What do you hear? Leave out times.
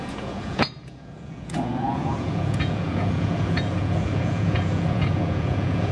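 Hobart P-660 60-quart commercial mixer running with a steady mechanical hum and occasional light clinks.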